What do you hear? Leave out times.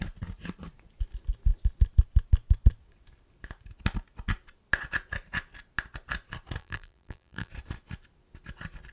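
A metal-tipped tool scraping and crushing pressed eyeshadow in a palette: a quick, continuous run of crumbly scratches and taps.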